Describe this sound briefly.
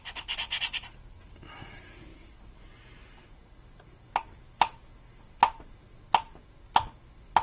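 An exhaust valve being lapped into its seat with lapping compound: first a rapid gritty rasp as the suction-cup lapping stick is spun back and forth between the palms, grinding the valve face against the seat.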